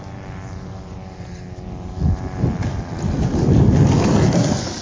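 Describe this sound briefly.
Scratch-built RC model plane's motor and propeller whining steadily as it comes in to land.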